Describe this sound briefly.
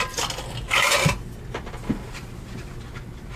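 Clattering handling noises on a tabletop.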